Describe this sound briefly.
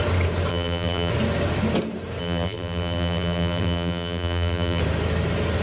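A purse-seine skiff's engine runs steadily as the skiff moves away from the tuna seiner, with water rushing along the hull.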